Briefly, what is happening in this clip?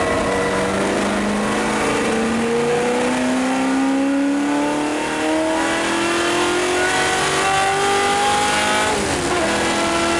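Shelby Mustang GT350R's 289 V8 racing engine heard from inside the cockpit. Its pitch dips briefly.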